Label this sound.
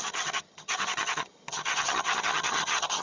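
paper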